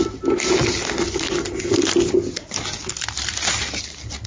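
Clear plastic grafting film crinkling and rustling in irregular crackles as it is pulled, stretched and wrapped around a grafted apple branch. The crackling thins out near the end.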